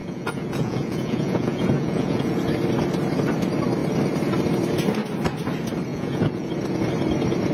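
Forging machinery running with a steady, grinding mechanical rumble and a few sharp metallic clicks.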